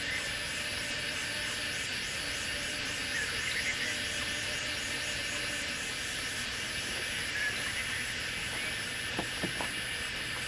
草楠濕地, 埔里鎮桃米里, Taiwan - Cicada and birds sounds
Bird sounds, Cicada sounds
Zoom H2n MS+XY
Puli Township, Nantou County, Taiwan, 7 June, 12:13